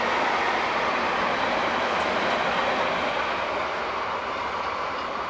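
Freight train of covered wagons running past at close range, a steady noise of wheels on rail that eases a little about halfway through as the train draws away.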